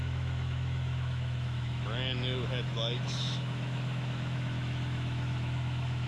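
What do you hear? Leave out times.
BMW E60 M5's 5.0-litre V10 idling steadily through a straight-piped exhaust, a low even drone.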